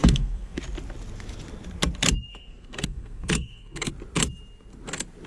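Footsteps crunching through frozen snow, about one step a second, each with a low thump. Several steps are followed by a short high ring.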